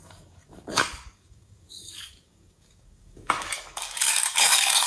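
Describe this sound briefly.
Hands handling small plastic slime containers and clay pieces over a tray of glittery slime, making irregular bursts of rustling and sharp clicks.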